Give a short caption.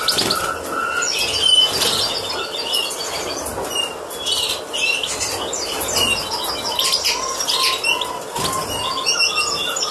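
Small cage birds chirping and twittering in many short high calls.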